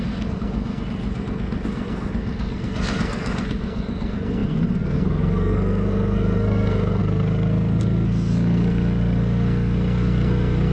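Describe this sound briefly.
Yamaha 3 hp outboard motor running under way, pushing a small inflatable boat.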